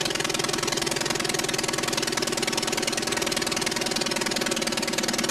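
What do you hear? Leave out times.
Light aircraft's piston engine running steadily at constant power, with a fast, even pulse.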